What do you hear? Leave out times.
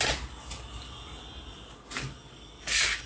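A deck of oracle cards being shuffled by hand.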